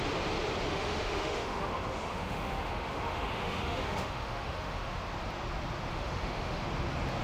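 Steady, even rushing outdoor noise with no distinct events. Its tone changes twice, duller about a second in and shifting again around four seconds in.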